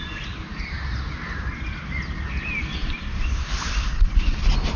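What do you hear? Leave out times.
Scattered faint bird chirps over a low steady rumble.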